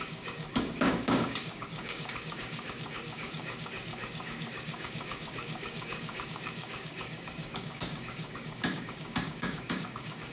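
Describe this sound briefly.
Power hammer striking hot steel in three short groups of sharp metal blows.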